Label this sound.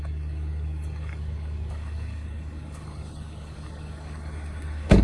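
car door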